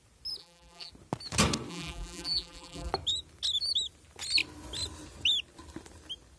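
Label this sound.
budgie chick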